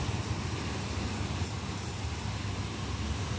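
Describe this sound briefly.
High-pressure washer jet hissing steadily as it blasts caked mud off a tractor's wheels and engine bay.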